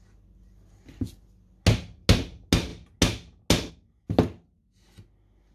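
A claw hammer striking the wooden end bar of a beehive super frame held in a wiring jig. One light tap, then six sharp blows at about two a second, each ringing briefly.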